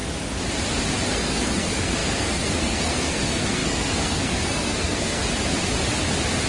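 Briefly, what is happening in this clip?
Whitewater cascading through a narrow rock gorge.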